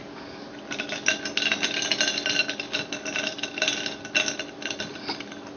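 Ice clinking and rattling in a glass of mixed drink as it is held and sipped: a run of small, irregular clinks with a faint glassy ring, starting about half a second in and stopping about a second before the end.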